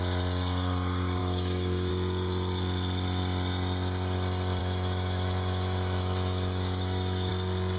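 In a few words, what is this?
outboard motor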